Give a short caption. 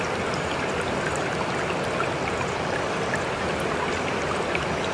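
Steady running-water sound like a babbling stream, even and unbroken, with faint scattered droplet ticks. It is the masking bed of a subliminal recording, which hides the affirmations beneath it.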